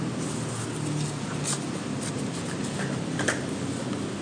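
A worn paper banknote, a Zimbabwe one-hundred-trillion-dollar note, rustling softly as it is turned over and pressed flat on a table by fingers, with a couple of light ticks.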